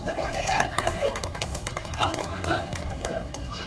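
Short shouted calls from several voices during a kho-kho chase, loudest in the first two seconds, with many sharp claps or slaps scattered among them.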